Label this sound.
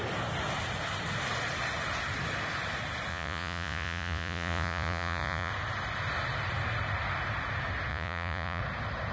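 jet airliner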